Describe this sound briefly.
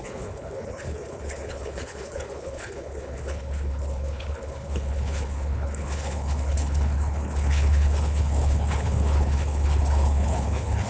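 Pool aerator spraying water onto the pool surface with steady splashing, as a dog snaps and laps at the water.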